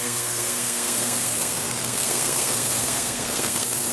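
Morantz M-115 "Mighty One" ultrasonic cleaning tank running after being switched on: a steady hiss of cavitation in the cleaning solution, with a low electrical hum underneath.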